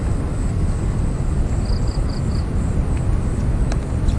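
Wind buffeting the camera microphone: a steady, low rumbling noise that rises and falls. A high call of four quick notes comes about two seconds in.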